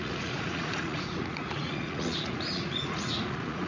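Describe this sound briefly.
Shipyard waterfront ambience.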